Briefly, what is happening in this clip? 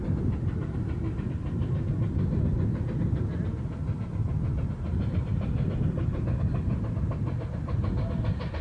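Replica Baldwin 2-6-2T narrow-gauge steam tank engine No. 762 'Lyn' working a train, heard at a distance as a rumble of quick exhaust beats.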